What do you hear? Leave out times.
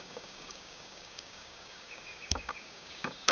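A broad cleaver-style knife knocking on a cutting board, a few separate sharp knocks as garlic cloves are split off and worked on the board.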